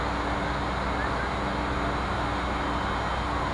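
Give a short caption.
Steady urban background noise: a constant low hum of distant traffic with no distinct events.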